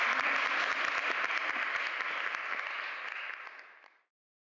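Audience applauding, easing off slightly before cutting off suddenly about four seconds in.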